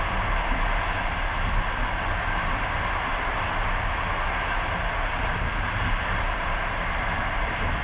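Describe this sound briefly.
Passenger train running steadily, heard from inside the carriage: a continuous noise of wheels on rails.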